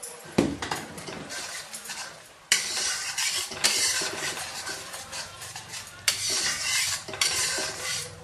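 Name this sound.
spoon stirring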